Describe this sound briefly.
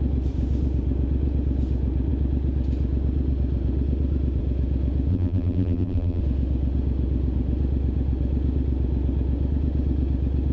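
Triumph Scrambler 900's 900 cc parallel-twin idling steadily through an aftermarket ZARD exhaust, a low, even pulse at constant level.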